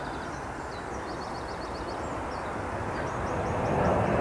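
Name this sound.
jet airplane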